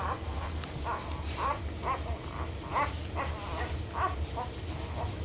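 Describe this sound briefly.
Newborn Great Dane puppies squeaking and whimpering.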